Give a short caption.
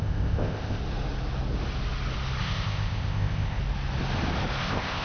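Land Cruiser Troopy driving through muddy floodwater: the engine runs with a steady low drone while the tyres churn and splash through the water.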